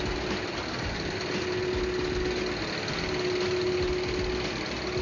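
Scania R620's V8 diesel engine idling steadily.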